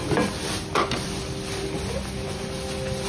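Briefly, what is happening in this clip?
Spatula stirring and knocking against a pan of simmering coconut-milk gravy.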